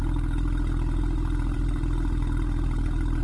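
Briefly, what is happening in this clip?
Exhaust of a BMW 335i's N54 twin-turbo straight-six idling steadily through catless downpipes and a Remus Race axle-back with quad tips, heard at the tailpipes.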